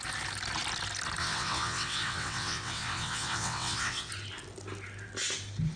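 Distilled water poured into a plastic fountain basin, splashing steadily and stopping a little past three and a half seconds in. A short burst of noise and a low thump follow near the end.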